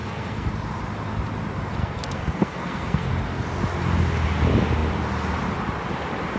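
Distant road traffic: a steady low rumble that swells about three and a half to four and a half seconds in, with wind on the microphone.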